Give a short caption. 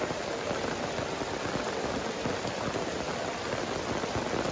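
Heavy rain pouring onto wet stone paving and a shed roof: a loud, steady downpour, dense with splashing drops.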